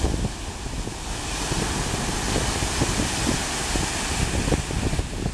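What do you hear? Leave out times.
Ocean surf breaking and washing up a sandy beach in a steady hiss that swells and eases, under a rumble of wind buffeting the microphone.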